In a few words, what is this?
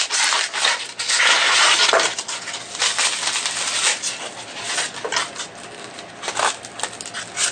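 styrofoam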